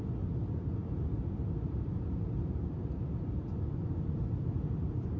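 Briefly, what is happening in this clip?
Steady cabin noise inside an Airbus A321-231 on approach: a low rumble of its IAE V2500 engines and the rushing airflow.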